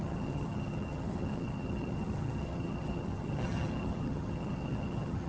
Soundscapes > Urban
Summer Night Ambience – Heat, AC Units, Sparse Traffic
A warm Georgian summer night soundscape with humming air conditioners, distant courtyard noise, and occasional passing cars. Calm, atmospheric, slightly urban. If you’d like to support my work, you can get all my ambience recordings in one pack on a pay-what-you-want basis (starting from just $1). Your support helps me continue creating both free and commercial sound libraries! 🔹 What’s included?
noise, warm, Tbilisi, summer, courtyard, AC, heat, Georgia, city, field-recording, cars, night, traffic, hum